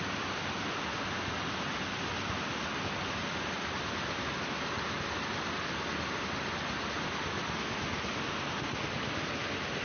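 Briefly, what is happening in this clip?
Weaving shed full of running looms, Toyota JAT710 air-jet and Picanol: a loud, steady din of fast mechanical clatter from many machines at once.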